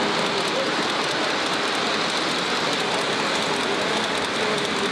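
G-scale model freight train of tank cars rolling past on the track, giving a steady, dense rattle of wheels running over the rails.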